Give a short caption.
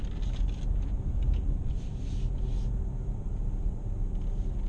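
Car cabin sound as the car rolls slowly: a steady low rumble of engine and tyres, with a few short clicks and knocks scattered through.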